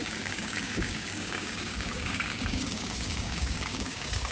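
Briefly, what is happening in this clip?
Steady rush of gushing water, with a constant hiss, as water runs out of a water tank being drained for cleaning.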